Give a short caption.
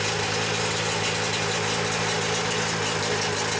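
Taiga Varyag 500 snowmobile's two-stroke engine running steadily while riding over snow.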